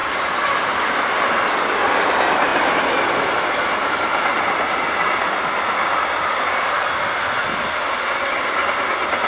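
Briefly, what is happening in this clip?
Freight train of hopper wagons rolling past at speed: a steady rumble of wheels running on the rails.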